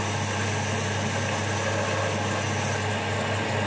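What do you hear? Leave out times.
Homemade metal lathe running under its electric motor with a steady hum while the cutter takes a test pass along a steel bar, checking that the headstock is now aligned with the ways.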